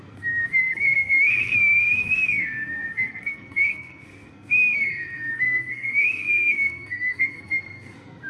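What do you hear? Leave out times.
A man whistling a tune through pursed lips.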